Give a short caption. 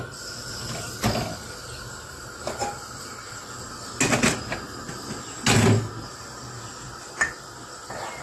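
Wooden spoon knocking against a stainless steel pressure cooker pot, and the metal clatter of the cooker's lid being handled and fitted, heard as scattered sharp clanks and knocks.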